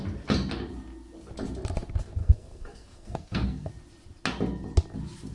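Knocks, clicks and scraping of metal and plastic parts as a towel radiator is fitted back onto its wall brackets. There are several sharp knocks, the loudest about two and four and a half seconds in.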